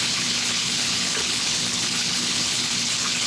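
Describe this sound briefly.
Chicken frying in hot oil in a wok, a steady sizzle with a few faint ticks and taps.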